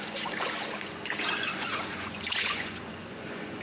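River water splashing and sloshing around a wading person's legs and a landing net as a hooked carp is brought in close, with a sharper splash about two seconds in. A faint steady low hum runs underneath.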